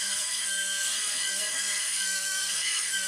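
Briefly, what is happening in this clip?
Handheld pneumatic air tool running continuously with a steady high-pitched whine.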